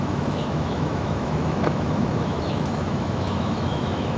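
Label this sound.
outdoor ambience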